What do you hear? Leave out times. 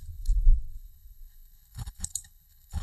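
A few faint clicks of typing on a computer keyboard.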